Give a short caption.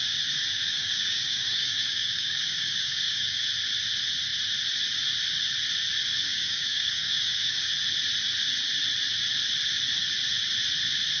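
Steady, unbroken insect chorus: a high-pitched shrill drone that neither rises nor falls.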